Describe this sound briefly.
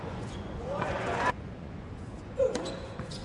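Tennis ball struck by rackets and bouncing during a rally on an indoor hard court, sharp pops with short sneaker squeaks between them.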